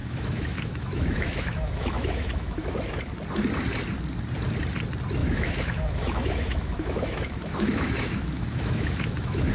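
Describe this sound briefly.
Wind rumbling on a phone microphone over the wash of water on a flooded street: a steady noisy rush with no distinct events.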